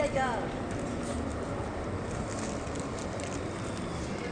Midi Station, Brussels, a mad woman talking alone.
A woman talking alone in the Midi Station. Une femme parle toute seule dans la Gare du Midi.
Saint-Gilles, Belgium